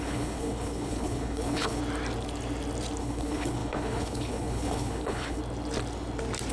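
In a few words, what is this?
packet crinkle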